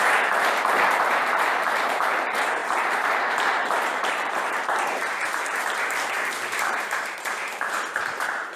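A group of people applauding, with the clapping slowly thinning out toward the end.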